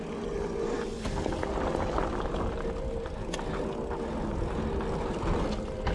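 Mountain bike running down a dirt trail: steady tyre rumble and wind on the microphone, with scattered clicks and knocks as the bike rattles over rocks and roots.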